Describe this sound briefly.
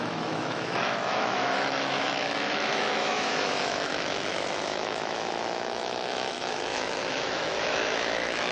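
Historic-class racing motorcycles at speed, their engines passing one after another, the pitch rising and falling with each pass.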